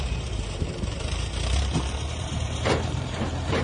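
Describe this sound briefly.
Backhoe loader's diesel engine running and revving under load as it dumps soil and digs its front bucket into a dirt pile. A reverse alarm beeps in a few short stretches, and there are a few sharp clunks.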